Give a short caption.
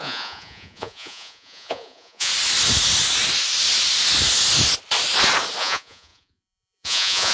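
Compressed-air hose nozzle blowing dust off a person's clothes.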